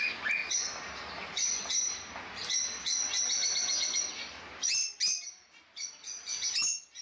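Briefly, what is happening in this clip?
A flock of Fischer's lovebirds chattering in high, rapid chirps and squeaks.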